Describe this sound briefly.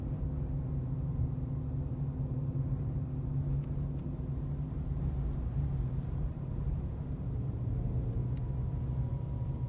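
Engine drone heard inside the cabin of a Lexus IS200 with a TTE Kompressor supercharger kit.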